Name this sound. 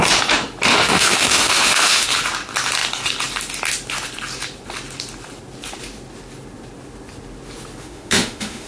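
paper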